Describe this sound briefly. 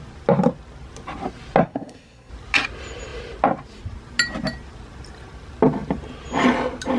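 Glass perfume bottles being picked up and set down on a vanity top, giving a string of irregular clinks and knocks, one of which rings briefly.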